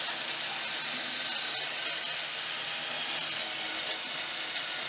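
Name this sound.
winch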